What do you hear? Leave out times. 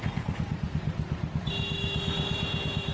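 Crowd of motorcycles idling close by, with a steady fast throbbing pulse from a nearby engine.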